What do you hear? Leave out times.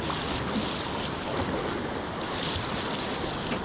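River current rushing around a kayak hull, with wind buffeting the microphone.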